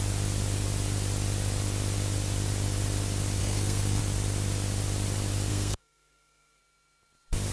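Steady hiss with a low electrical hum, the background noise of a blank stretch of recording. Near the end it cuts out to dead silence for about a second and a half, then comes back with a short click.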